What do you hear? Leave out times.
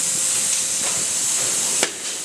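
Forge shop noise.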